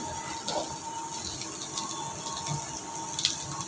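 Onions and freshly added grated coconut frying in ghee in a pan: a steady, soft sizzle with a few faint crackles.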